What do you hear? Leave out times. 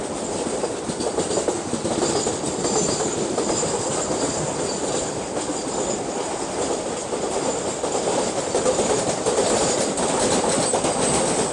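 A MEMU electric train running, heard at its open door: wheels clattering over the rail joints with a steady rush of wind and track noise. A container freight train rumbles and rattles past close alongside on the next track.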